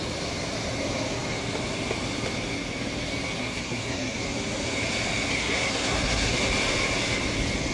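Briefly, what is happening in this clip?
Jet engines of a four-engined TWA jetliner running at taxi power.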